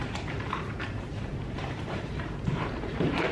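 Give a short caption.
Small items being handled and packed into a bag on a table: an irregular run of light clicks, knocks and rustles.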